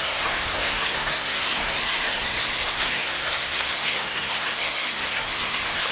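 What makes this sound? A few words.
waterfall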